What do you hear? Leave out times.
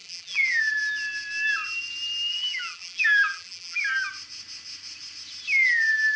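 A steady, high-pitched chorus of insects, with a bird's clear whistled calls over it. First come a few short notes.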